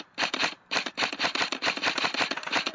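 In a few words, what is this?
airsoft gun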